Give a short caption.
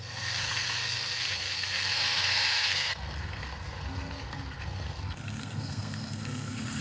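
Ghevar batter poured in a thin stream from a squeeze bottle into hot ghee in a small steel saucepan.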